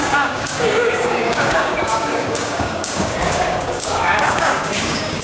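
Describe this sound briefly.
Boxing gloves punching a double-end bag: a run of quick, irregular thuds as the bag is hit and rebounds, with people talking in the background.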